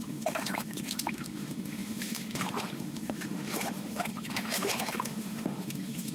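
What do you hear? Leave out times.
Hands splashing and squelching in a shallow hole of muddy water, groping for catfish.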